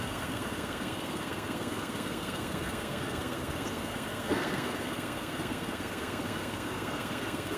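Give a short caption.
Steady low drone of ship engines.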